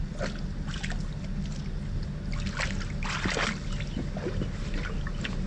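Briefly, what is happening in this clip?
German shepherd wading in shallow river water, splashing and sloshing.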